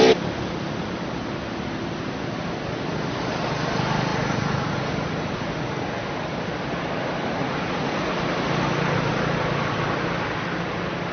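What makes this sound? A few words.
ambient noise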